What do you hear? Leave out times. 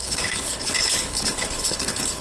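Baby bouncer seat rattling and clinking as the baby kicks and bounces it, the toys hanging from its toy bar knocking together in quick clusters of clicks.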